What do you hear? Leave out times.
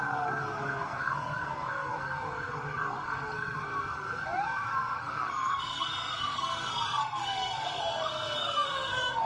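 Several police vehicle sirens sound at once, their wails overlapping: each jumps up and slides slowly down in pitch.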